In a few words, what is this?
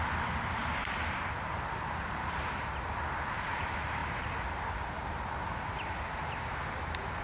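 ambience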